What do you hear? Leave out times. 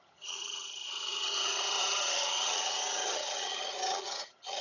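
A 1-inch round-nose scraper cutting the inside of a wooden box blank turning on a lathe.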